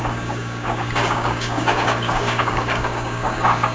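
Close handling noise as a small live bluegill is held and hooked for bait: irregular soft rustles and small clicks, over a steady low hum.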